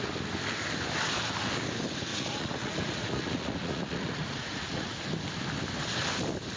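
Steady noise of heavy rain and car tyres hissing through water on a flooded road, heard from a moving car, with wind on the microphone.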